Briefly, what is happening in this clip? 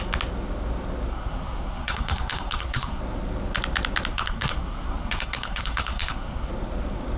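Lubed linear mechanical keyboard switches (Cherry retooled bottom housings, Revo White stems and springs, Tribosys 3204 lube, each under a different top housing) pressed with one finger in quick runs of several keystrokes, with short pauses between runs. Each press gives a soft clack as the stem bottoms out and returns.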